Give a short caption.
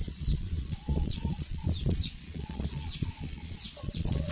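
Wind buffeting the microphone in irregular low gusts, with birds calling in the background in short, downward-sweeping chirps.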